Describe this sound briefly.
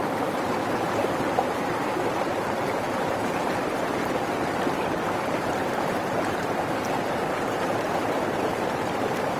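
River water rushing over rocks and rapids, a steady, even rush.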